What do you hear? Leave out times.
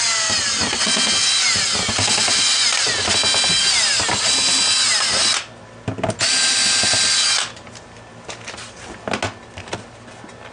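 Small electric screwdriver running in several short runs.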